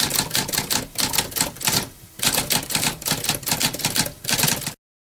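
Typewriter typing: a rapid run of key strikes with a brief pause about halfway, then an abrupt stop about a second before the end.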